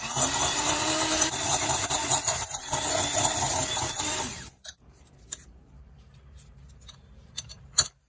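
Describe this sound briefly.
Electric hand mixer running, its wire beaters whisking margarine and sugar against a glass bowl. It starts and stops several times.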